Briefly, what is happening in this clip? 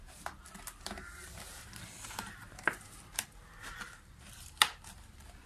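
Thin plastic bottle crinkling and crackling with irregular sharp clicks as hands press onion sets into holes cut in its sides and pack soil around them.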